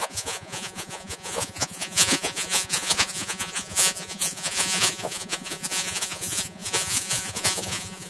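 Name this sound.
household items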